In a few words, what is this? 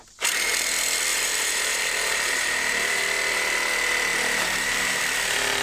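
power tool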